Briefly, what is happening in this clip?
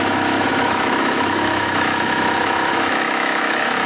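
Reciprocating saw (Sawzall) cutting through a 2x4 bottom plate.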